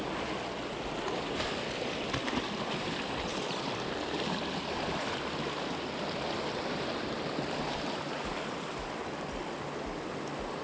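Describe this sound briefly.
Stream water rushing over rocks in a shallow riffle, a steady, even rushing.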